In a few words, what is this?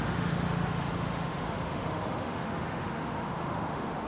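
engine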